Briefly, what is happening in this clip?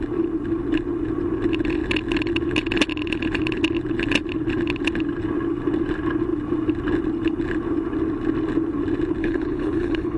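Bicycle ride heard through a bike- or rider-mounted action camera: a steady rolling hum of wheels and wind, broken by scattered clicks and rattles as the bike goes over bumps.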